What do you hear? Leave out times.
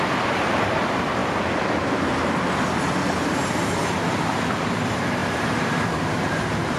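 Steady road traffic from a busy multi-lane road, cars passing close by with their engines and tyres making a continuous noise.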